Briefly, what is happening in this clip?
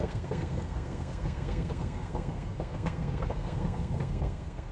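Honda Ridgeline pickup rolling slowly across a bridge: a steady low tyre-and-road rumble with frequent small crackles and pops of gravel crunching under the tyres.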